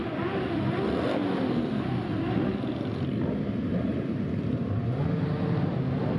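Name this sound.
motorcycles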